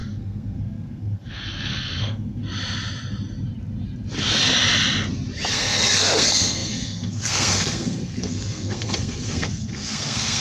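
Steady low hum of a car idling, heard inside its cabin, with several short breathy hissing bursts over it, the loudest about six seconds in.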